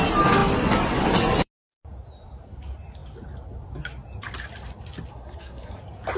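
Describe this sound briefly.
Water trickling and sloshing in a clear plastic storage tub as a large dog sits in it, water spilling over the edge onto the grass.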